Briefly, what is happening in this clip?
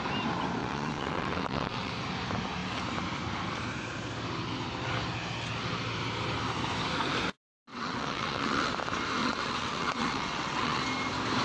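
Kobelco SK220 excavator's diesel engine running steadily as the machine works, with a dense, even machinery noise.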